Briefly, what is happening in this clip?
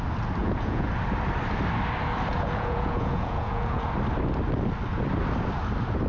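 Steady wind noise buffeting the microphone of a GoPro mounted by a moving bicycle's front wheel, over a continuous low rumble of the ride along the road.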